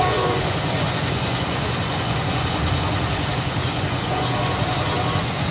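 A heavy engine runs steadily with a low rumble, with a short pitched tone at the very start.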